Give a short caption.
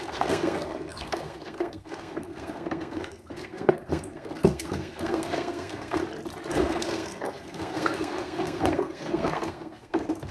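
Tap water running into a shallow plastic basin while a hand swishes and splashes the water over screwdriver bits to rinse them.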